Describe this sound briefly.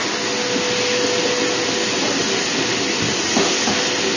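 Shop vac running steadily with a thin, high motor whine as it vacuums the floor of a car, with a few light knocks.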